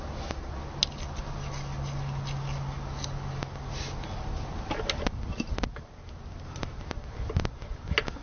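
Light metal clicks and knocks of a tool and pin being worked at a tractor's rear axle hub, a few scattered taps starting about halfway through and coming thicker near the end.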